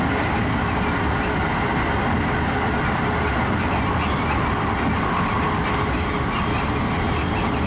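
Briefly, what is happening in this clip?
Keikyu New 1000 series electric train running at speed, heard from inside the driver's cab: a steady, loud running noise of the train on the track.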